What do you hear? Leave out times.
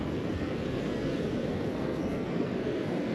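Steady rumble of wind buffeting the microphone over the wash of breaking surf, with no break or change throughout.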